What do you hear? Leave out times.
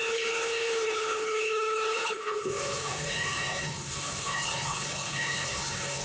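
Steam locomotive whistle blowing two blasts over a steady hiss of steam.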